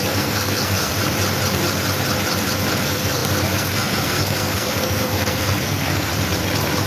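Several electric fans, a pedestal fan and desk fans, running together: a steady rush of moving air over a low motor hum.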